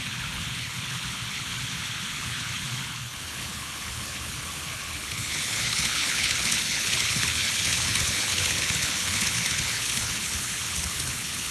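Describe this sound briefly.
N-gauge model trains rolling along the track.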